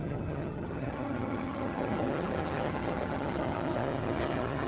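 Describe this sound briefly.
Jet airliner passing by.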